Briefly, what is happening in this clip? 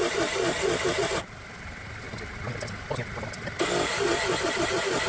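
Honda 12-volt portable tire compressor running under load as it pumps up a tire, its piston making a rapid, even pulsing.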